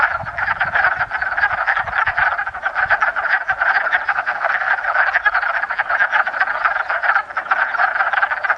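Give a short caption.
A breeding chorus of many wood frogs chattering at once in a pond, a dense, continuous mass of overlapping short calls.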